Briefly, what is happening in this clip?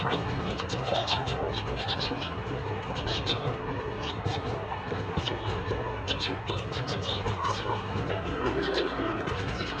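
Chickens in a yard: many short, high chirps at irregular intervals, with an occasional brief lower call, over a steady low background hum.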